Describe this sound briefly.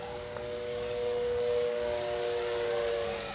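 A ParkZone P-51 Mustang electric RC model plane flying passes, its motor and propeller making a howling whistle whose pitch slides up and down as it dives, turns and climbs.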